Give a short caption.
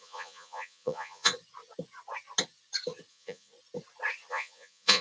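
Spoon stirring chopped onions sautéing in olive oil in a pot: a quick run of irregular knocks and scrapes against the pot over a faint sizzle.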